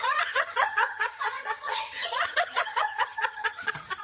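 Women laughing hard: a long run of quick, high-pitched 'ha-ha' pulses, about six a second, trailing off near the end.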